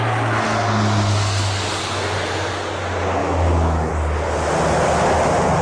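Propeller aircraft engines running loudly at an airstrip, a dense noise over a low drone that drops in pitch a little past halfway through.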